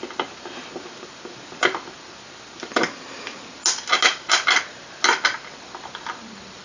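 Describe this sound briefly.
Irregular metallic clicks and clinks of bolts and hardware being handled and fitted into the metal brackets under an office chair seat during assembly.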